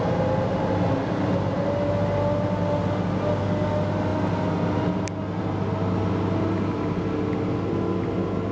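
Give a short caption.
Fuchs MHL340 material handler's diesel engine running steadily.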